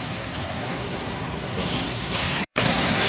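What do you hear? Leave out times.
Chicken and green peppers stir-frying in a hot wok with a steady sizzle.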